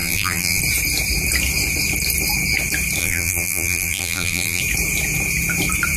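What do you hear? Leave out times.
Thin stream of water and drops falling into a partly filled plastic bucket of water: a steady splashing with many small, irregular plinks as drops hit the surface.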